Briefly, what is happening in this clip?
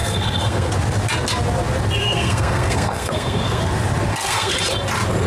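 Steel utensils clinking and scraping at a street dosa griddle: a metal spatula working on the griddle and a steel plate set down over the dosa as a lid, with several short clinks. Steady street traffic noise underneath.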